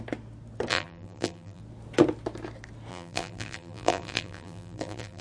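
A thick deck of oracle cards being cut and handled by hand: a string of short, irregular snaps and rustles as cards are split, slid and tapped against each other and the table.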